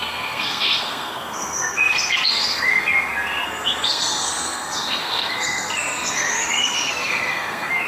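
Evening forest ambience: several songbirds singing at once, with short chirps and quick whistled sweeps overlapping over a steady background hiss.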